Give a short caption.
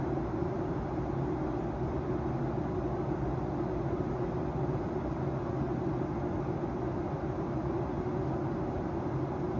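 Steady cabin noise inside a Boeing 737-800 in flight on descent: the low, even rush of airflow and the CFM56 engines, with a faint steady hum and no change in level.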